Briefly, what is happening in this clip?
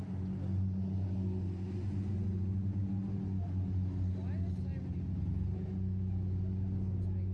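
Several supercar engines, among them a Lamborghini Murciélago V12 and a McLaren 12C twin-turbo V8, running at low revs as the cars drive slowly past one after another. The engine note steps to a new pitch several times as each car takes over, with some light revving.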